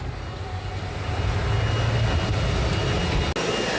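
A low engine rumble that swells over about two seconds and holds steady, then cuts off abruptly near the end.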